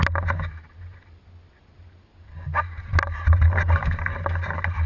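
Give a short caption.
Handling noise from a camera mounted on an Airrow bow: rustling, scraping and small knocks as the bow is carried and handled, in three long stretches with short pauses between.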